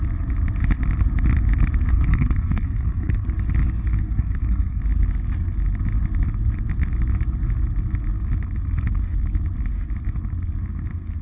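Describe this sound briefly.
Polaris RZR side-by-side's engine running under way on a dirt track.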